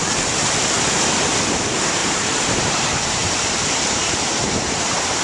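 Ocean surf breaking and washing up the shore, a steady rushing hiss.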